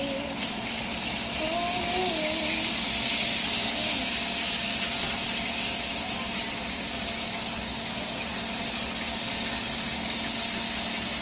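Steady hiss with a low hum from pots of noodles boiling and steaming on the stovetop.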